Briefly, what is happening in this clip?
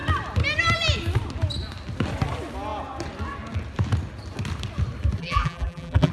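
Futsal in play: a ball being kicked and bouncing on a sports-hall floor, with running footsteps and young players shouting to each other.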